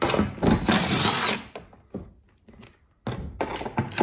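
Cordless impact driver hammering 10 mm bolts out of the plastic under-engine shield in two runs: one from about half a second to one and a half seconds in, and another, louder one starting about three seconds in.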